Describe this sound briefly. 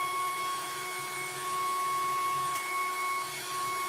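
DeWalt benchtop thickness planer running, a steady electric motor whine.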